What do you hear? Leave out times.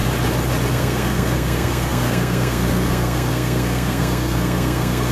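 Wood-Mizer LT10 bandsaw mill running and cutting through a maple log.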